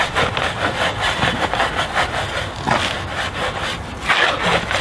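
Wheel brush scrubbing a soapy alloy car wheel, quick regular strokes about five a second, agitating wheel cleaner on the rim. One brief louder swish comes a little after four seconds in.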